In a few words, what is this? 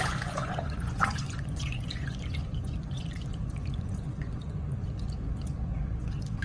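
water splashing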